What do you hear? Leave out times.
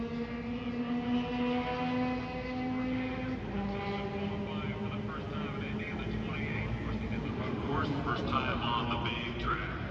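An IndyCar's twin-turbo V6 accelerating away hard.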